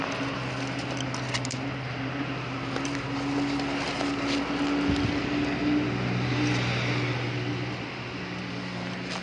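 Steady low engine hum of road traffic, holding a couple of even tones that shift slightly about six and eight seconds in. A few sharp clicks and crackles of dry weed stems being pushed aside come about one and a half seconds in and again near the end.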